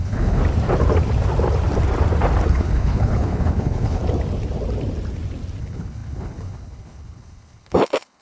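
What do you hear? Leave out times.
A long roll of thunder with rain.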